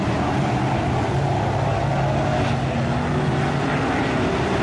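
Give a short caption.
A pack of BriSCA F1 stock cars' V8 engines running hard as the cars race round the oval, a dense and steady engine noise.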